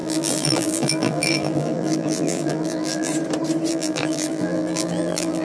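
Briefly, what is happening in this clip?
Kitchen knife peeling and cutting a mango: irregular light clicks and taps of the blade and of pieces set in a bowl.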